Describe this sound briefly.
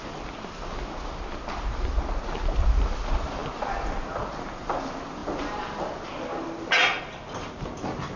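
Footsteps on paving in a concrete undercroft.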